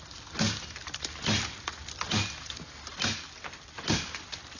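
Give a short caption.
Machete chopping into the trunk of a small standing tree.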